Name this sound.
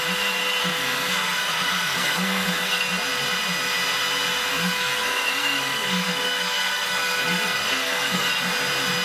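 CNC router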